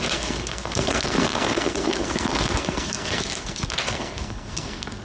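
Footsteps on a paved sidewalk mixed with rustling and knocks from a phone carried while walking. The steps are busiest for the first three seconds or so, then thin out and grow quieter.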